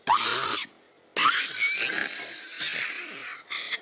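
A young child screaming in a tantrum, in two loud bursts: a short one about a quarter second in, then a longer one of about two seconds.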